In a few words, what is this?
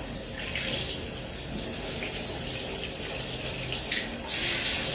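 shower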